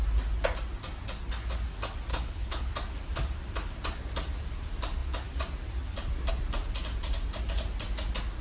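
Pigeon pecking at a laptop keyboard: sharp, irregular clicks of beak on plastic keys, about three or four a second.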